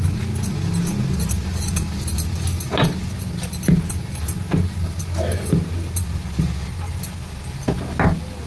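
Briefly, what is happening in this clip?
Wooden rolling pin rolling out roti dough on a plastic mat.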